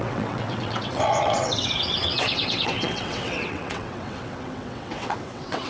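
A songbird singing a quick run of high chirps from about a second in until about three seconds, with a few light clicks scattered through.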